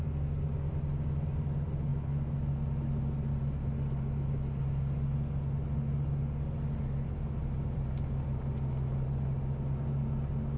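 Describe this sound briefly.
Classic American car's engine heard from inside the cabin, running steadily at parade pace with a low drone.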